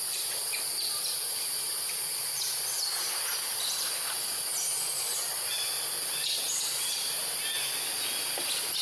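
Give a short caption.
Outdoor woodland ambience: a steady high-pitched insect drone, with scattered short bird chirps.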